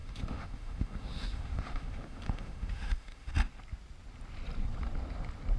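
Kayak paddle strokes: the blades dipping, splashing and dripping in the water, with a few sharp knocks, the loudest a little past halfway, over a low wind rumble on the microphone.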